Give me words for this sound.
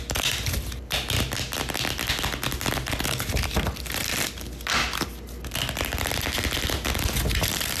Sound effects > Objects / House appliances
The cards are shuffled, and the hits are fast and constant. The paper mixes and strikes the hollow wooden surface, which resonates with an echo, amplifying each movement with a vibrant, rhythmic thud.